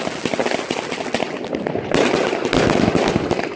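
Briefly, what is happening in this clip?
Aerial fireworks and firecrackers going off in a continuous barrage of overlapping bangs and crackles.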